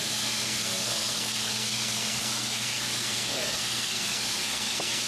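Bacon frying in a pan: a steady sizzling hiss, with a low steady hum underneath.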